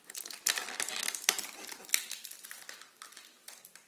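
Packaging crinkling and crackling as it is handled, a dense run of sharp crackles that thins out toward the end.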